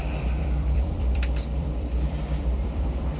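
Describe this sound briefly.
A steady low car rumble with a hum, the vehicle idling, under scattered sharp clicks and rustles as wiring and radio parts are handled. The new head unit is not yet putting any sound through the speakers.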